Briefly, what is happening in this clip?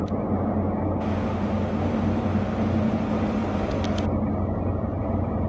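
InterCity 125 (HST) Class 43 diesel power car approaching, its engine giving a steady low drone.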